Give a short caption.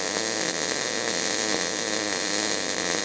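A steady machine hum.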